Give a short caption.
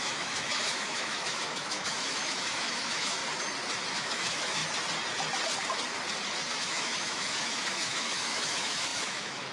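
A loud, steady rushing noise that carries on without a break.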